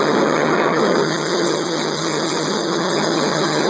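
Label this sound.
snake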